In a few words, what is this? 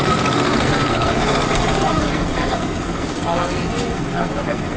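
outboard motor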